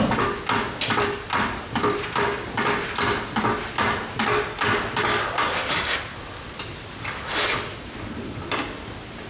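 Floor jack being pumped by its long handle to lift the front of a car, with a steady run of clicks about two to three a second. The clicking stops about six seconds in, followed by a few scattered knocks.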